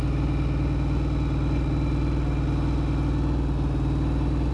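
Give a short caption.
A 2013 Ducati Monster 1100 EVO's air-cooled L-twin running steadily through a Termignoni exhaust, holding an even pitch throughout.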